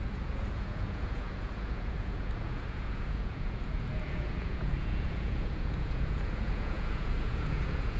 Binhai 2nd Rd., Gushan Dist. - walking on the Road
walking on the Road, Traffic Sound
Sony PCM D50+ Soundman OKM II